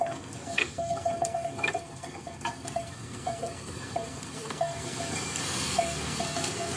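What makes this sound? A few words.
ox bells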